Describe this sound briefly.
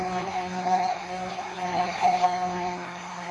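Hand-held immersion blender running steadily, its stainless steel blade down in a jar of tahini, water, lemon juice and salt, whipping it into a creamy tahini sauce.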